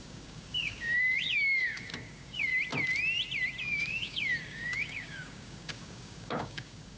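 A man whistling a coded call in the old whistled signal language of outlaws: three phrases of a held high note broken by quick rising and falling swoops. Two sharp clicks are heard between the phrases.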